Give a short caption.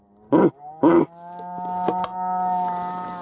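A rutting stag calling.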